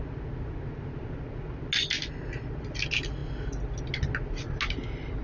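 Small hard parts clicking and clinking as they are handled on a desk: one sharp clatter about one and a half seconds in, then a string of lighter scattered clicks.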